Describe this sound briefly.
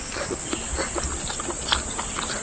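Close-up eating sounds.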